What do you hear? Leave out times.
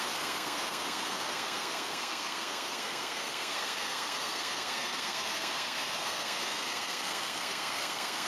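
Ocean surf washing onto a beach: a steady rush of breaking waves that swells and eases slowly.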